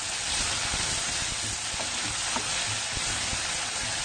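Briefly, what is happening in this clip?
Fresh curry leaves sizzling in hot coconut oil with roasting urad dal and coriander seeds, their moisture boiling off.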